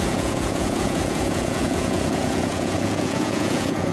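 Heavy diesel engine of an off-road trial truck running steadily as the truck crawls along a steep, tilted slope.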